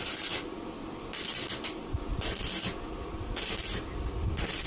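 Stick (arc) welding on mild-steel flat bar: five short bursts of crackling hiss, each about half a second, as the electrode lays quick tack welds to hold a bundle of bars together.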